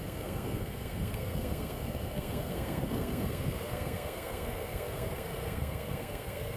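Longboard urethane wheels rolling fast down rough asphalt, a steady loud low rumble, with wind buffeting the board-mounted microphone.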